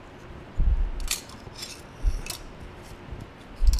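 Small sheet-metal rivet samples handled and set down on a wooden workbench: light metallic clicks with soft thumps, about a second in, again around two and a half seconds, and near the end.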